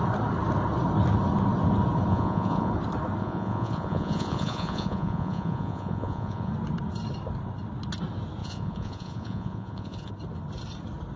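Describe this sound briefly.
Road and wind noise from a vehicle driving on a highway, loud and even with a steady whine and scattered clicks.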